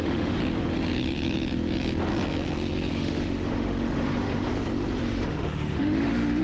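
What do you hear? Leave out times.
Dirt bike engine running under way, its pitch rising and falling again and again with the throttle.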